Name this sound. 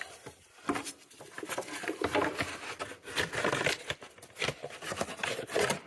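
handling noise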